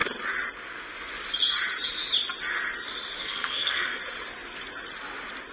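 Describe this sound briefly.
Small birds chirping: short, high calls scattered throughout, over a faint steady hiss.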